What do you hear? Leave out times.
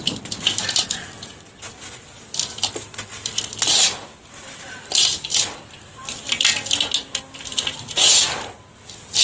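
Lumps of dry, gritty dirt crumbled and squeezed by gloved hands, the powder and grit sifting down onto a heap in a steel tub.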